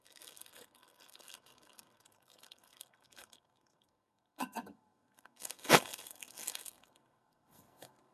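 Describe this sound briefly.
Plastic bag of green beans rustling and crinkling in irregular bursts as it is handled.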